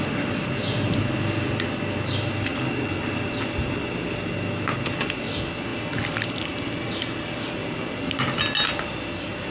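Soft, scattered taps and clicks of diced tomatoes being dropped by hand onto potatoes and eggplant in a baking tray, with a short cluster of sharper clicks near the end, the loudest moment.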